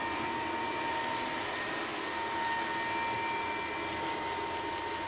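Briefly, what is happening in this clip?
Ryobi battery-powered backpack leaf blower running at a constant speed: an even rush of air with a steady high whine.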